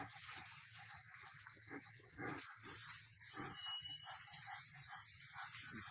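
Steady, high-pitched chorus of forest insects, an unbroken drone that is the loudest sound, with faint scattered rustling beneath it.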